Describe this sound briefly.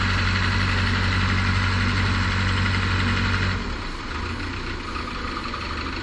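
Open inboard engine of a small steel boat running steadily with a deep drone.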